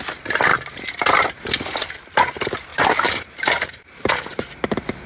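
Cardboard and camping gear being handled and set down on the floor of a canvas tent: a quick, irregular series of scraping, rustling and knocking noises that dies away about a second before the end.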